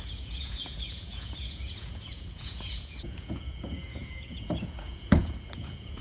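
Outdoor ambience of birds chirping and a steady insect whine over a low wind rumble. A sharp thump comes about five seconds in, and a smaller knock near the end.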